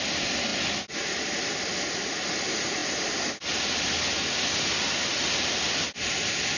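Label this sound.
waterfall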